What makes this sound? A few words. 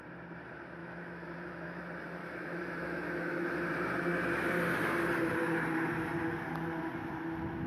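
truck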